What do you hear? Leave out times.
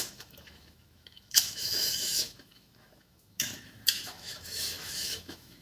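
A person chewing chicken feet and rice with the mouth full.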